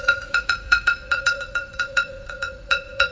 wasserorchester, tauch chime
H2Orchester des Mobilen Musik Museums - Instrument Tauch Chime - temporärer Standort - VW Autostadt
weitere Informationen unter